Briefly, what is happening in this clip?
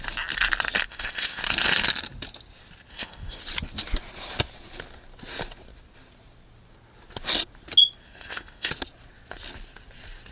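Foil booster-pack wrappers crinkling and trading cards being handled.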